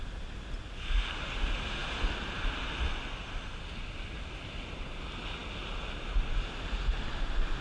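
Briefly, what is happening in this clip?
Ocean surf breaking and washing up a sandy beach.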